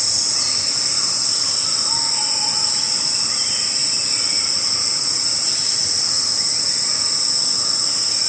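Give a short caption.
Steady, high-pitched chorus of forest insects such as crickets, continuous and unvarying.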